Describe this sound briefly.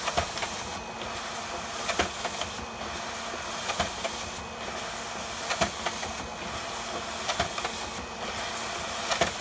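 HP ScanJet Pro 4500 fn1 document scanner's automatic document feeder running steadily.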